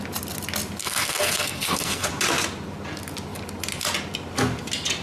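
Thin foil wrapper of a Kinder Surprise chocolate egg being peeled off by hand: irregular crinkling and rustling in bursts, loudest about a second in, with more crinkles near the end.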